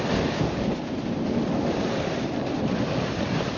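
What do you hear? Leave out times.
Wind rushing over the microphone of a camera riding fast downhill, with the steady rush and scrape of snowboard edges carving over snow.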